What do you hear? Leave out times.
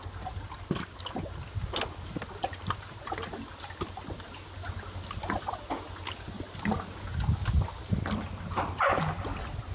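Small waves lapping and slapping against an aluminum boat hull, making irregular little splashes and knocks.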